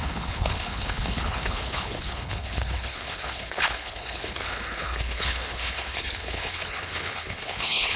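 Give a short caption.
Sausages and chicken breasts sizzling quietly on the grill of a Valiant portable charcoal barbecue, a steady faint hiss.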